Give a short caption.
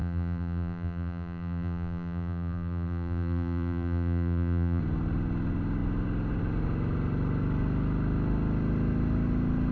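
Harley-Davidson Sportster 883's air-cooled V-twin running under way, heard from the rider's seat.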